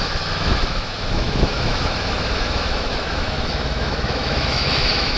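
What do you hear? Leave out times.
Motorcycle engine running at low speed in town traffic, heard from the rider's seat, with a steady low engine note.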